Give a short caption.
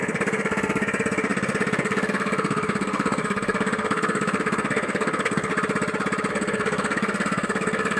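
Ousen 6.5 hp single-cylinder four-stroke gasoline engine running at a steady speed through a newly made long straight exhaust pipe. It makes a loud, rapid, even beat of exhaust pulses.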